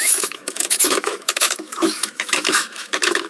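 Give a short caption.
Workshop power tools and handling of wooden and metal parts. Knocks come first.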